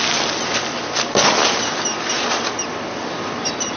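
Paper towels rustling softly as a slab of cured pork belly is lifted and moved on them, with a single sharp knock about one and a half seconds in.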